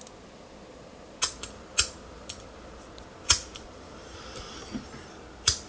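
About half a dozen short, sharp clicks and taps at irregular spacing over a faint steady hiss.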